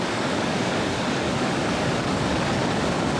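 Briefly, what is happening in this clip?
Steady, even rushing of surf washing along the shore, with no single wave crash standing out.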